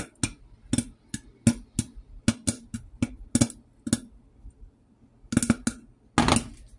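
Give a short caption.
Popcorn kernels popping inside a covered stainless steel pot.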